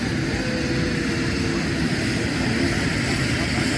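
Jet airliner's engines rumbling steadily as it flies low over the airfield.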